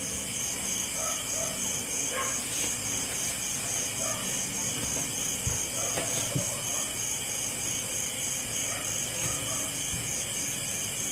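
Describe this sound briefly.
Crickets chirping in a steady, evenly pulsed high trill, with a few faint knocks.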